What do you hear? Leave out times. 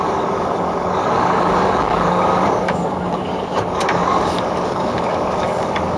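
A 2015 Mack CXU613 truck's diesel engine running steadily as the truck drives along city streets, heard from inside the cab with road noise and a few sharp clicks.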